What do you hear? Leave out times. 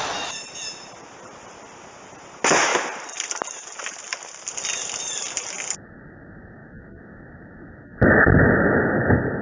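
Bob Dean .54 calibre big bore PCP air rifle firing a slug through a water-filled plastic jug.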